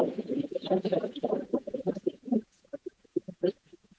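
Audience applause, faint and broken up by video-call audio processing into choppy fragments. It thins out over about three and a half seconds and stops.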